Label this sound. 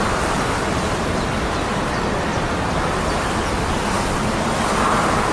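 ambient noise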